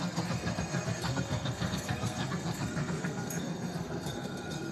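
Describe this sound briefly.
Railroad crossing bell ringing with steady, evenly spaced strikes.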